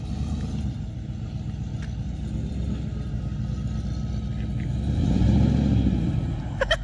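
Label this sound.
car engine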